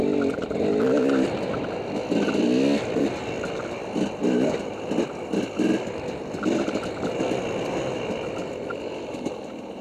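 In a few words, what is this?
dirt bike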